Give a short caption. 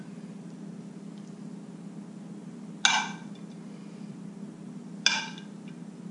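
A spoon clinking against a skillet as sauce is served out.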